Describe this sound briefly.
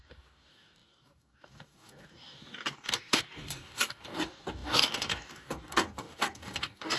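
Steel floor jack being worked and shifted: metallic clicking, clanking and rattling.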